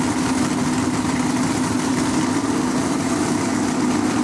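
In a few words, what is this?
drag car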